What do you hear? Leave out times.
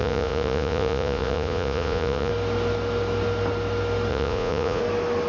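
Table saw running with a steady whine and crosscutting plywood blanks on a crosscut sled.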